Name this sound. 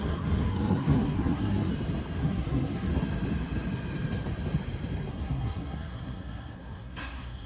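subway train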